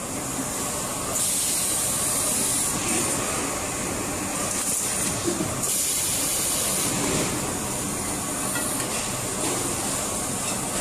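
Vertical edge-cutting machine running as it trims the rim of a drawn aluminium teapot body: loud, steady machine noise. A high hiss swells three times, each lasting about a second.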